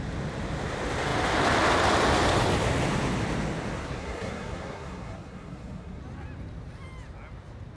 *Binaural recording* Amusement park, waves, seagulls, a roller coaster run with no passengers, distant boat motoring out into the bay, chatters.
CA-14 omnis > DR100 MK2